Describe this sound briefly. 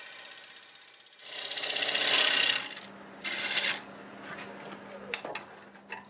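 Bowl gouge cutting a spinning mimosa blank on a wood lathe.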